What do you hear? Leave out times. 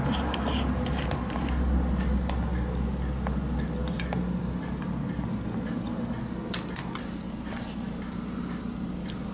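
Scattered small clicks and taps of die-cast toy truck parts and a small screwdriver being handled during reassembly, against a low steady hum.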